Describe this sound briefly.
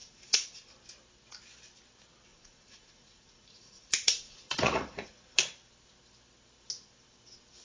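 Scattered sharp clicks and snips of pliers or cutters handling heat-shrink tubing over soldered wire joints.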